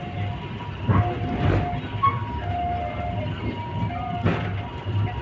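Train running, heard from on board: a steady low rumble with a few sharp knocks and brief steady high tones.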